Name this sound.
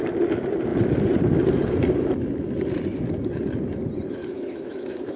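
scooter wheels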